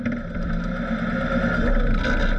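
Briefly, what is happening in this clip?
Tractor engine running steadily.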